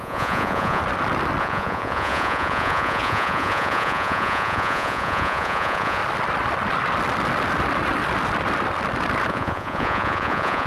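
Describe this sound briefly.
Wind rushing over the microphone on a moving motorbike, with road and engine noise underneath.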